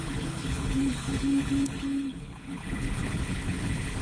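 FDM 3D printer printing: its stepper motors whine in short bursts of a few tenths of a second as the print head moves back and forth, over the steady noise of its cooling fans.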